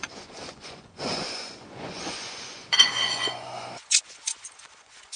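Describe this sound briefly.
Steel hand tools clinking and clicking against the studs and cast-iron block of a Ford flathead V8 during cylinder-head stud removal: a stud socket and long wrench knock and scrape on the metal.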